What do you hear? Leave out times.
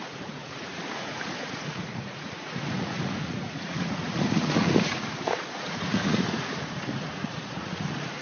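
Water rushing along the bow of a sailboat under way, with wind buffeting the microphone.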